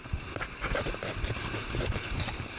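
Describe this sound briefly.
Shallow surf washing and splashing at the water's edge, with scattered sharp knocks and low thumps.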